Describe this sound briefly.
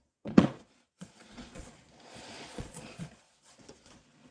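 Handling sounds of unpacking books from a cardboard box: plastic bubble wrap and cardboard rustling and crinkling.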